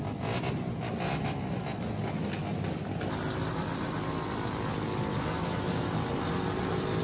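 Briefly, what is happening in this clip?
Many motorcycle and scooter engines being revved hard at once, a loud continuous din.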